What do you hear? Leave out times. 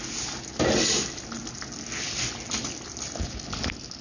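Thick vegetable gravy for undhiyu simmering in a pan on a gas burner, with a faint sizzle.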